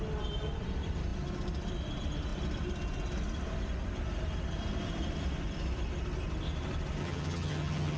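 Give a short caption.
Steady low rumble of a car's engine and road noise, heard from inside the cabin while the car moves slowly through dense city traffic.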